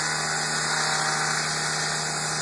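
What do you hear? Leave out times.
CNC mill spindle running steadily while its cutter mills slots into a metal TEC cooling block: a constant mechanical hum with steady tones and a high whine.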